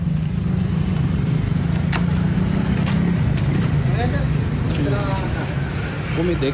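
A motor vehicle engine running steadily, its low rumble swelling to its loudest about three seconds in, with a sharp click about two seconds in and people talking faintly.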